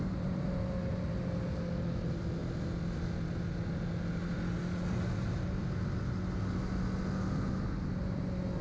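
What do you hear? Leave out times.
Kawasaki Z650's parallel-twin engine running at a fairly steady cruising speed, heard from the rider's position, over a continuous rush of wind and road noise.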